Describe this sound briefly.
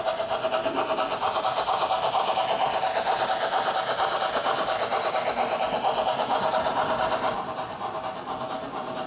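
Model train running on the layout: the wheels of a string of tank wagons clicking and rattling over the track with the whir of a model locomotive's motor.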